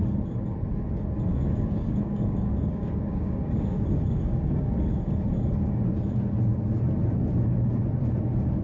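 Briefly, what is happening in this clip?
Gotha T57 tram running along the line, heard from on board: a steady rumble of wheels on rails with motor hum.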